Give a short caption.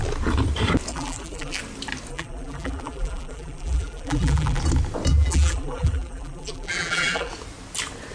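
Close-miked eating by hand: chewing and lip-smacking on mouthfuls of rice and meat curry, with wet squishing as food is mixed by hand on a steel plate and many sharp clicks. It starts after a brief dropout to silence.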